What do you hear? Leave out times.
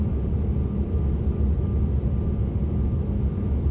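Steady cabin noise inside a Bombardier CRJ900 jet airliner during its descent: the rear-mounted turbofan engines and the airflow over the fuselage make a low, even drone with a faint steady whine on top.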